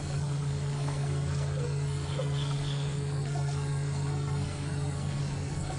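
Electric canoe motor running at a steady low hum as the canoe cruises slowly.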